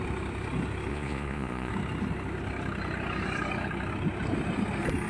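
Swaraj tractor's diesel engine running steadily under load as it drives a rear-mounted Tata rotavator through a flooded paddy field. A few faint clicks come near the end.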